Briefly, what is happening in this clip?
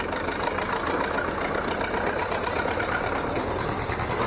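Zetor 25 tractor's two-cylinder diesel engine running steadily as it pulls a trailer loaded with people away.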